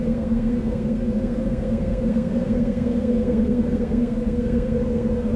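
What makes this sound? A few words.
rumble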